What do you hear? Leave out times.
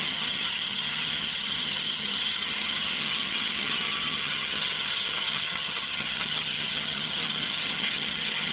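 Go-kart engine running steadily under throttle, heard from on board the kart, with a continuous drone and hiss.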